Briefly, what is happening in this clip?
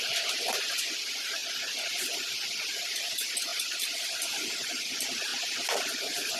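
Metal bolts clicking and knocking against a steel TV wall-mount bracket as they are fitted and turned by hand: a few separate sharp clicks.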